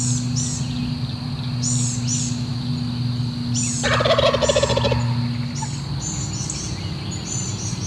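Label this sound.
turkey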